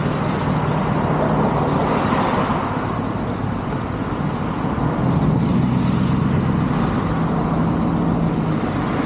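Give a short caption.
Car driving on a city street, heard from a roof-mounted camera.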